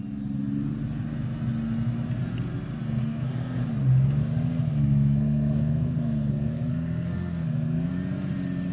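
Jeep Wrangler engine running at low revs as it crawls up a rocky trail, its pitch dipping and rising with the throttle and loudest about four seconds in.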